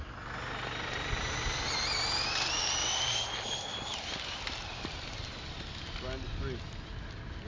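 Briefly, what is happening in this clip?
Electric drive motors and gears of a motorized LEGO Technic 42172 McLaren P1 whining as the car accelerates away.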